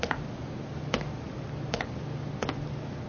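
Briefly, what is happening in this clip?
Slow footsteps on a hard floor.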